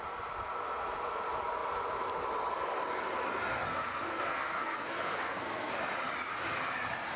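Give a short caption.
NMBS electric multiple unit approaching and passing close by. Its sound grows steadily from a faint high whine into a loud rush of wheels on rail.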